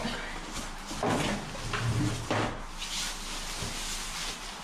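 Cardboard box and plastic wrapping rustling as an air fryer is lifted out of its packaging, with two sharp thuds about one and two and a half seconds in as things are set down on a wooden table.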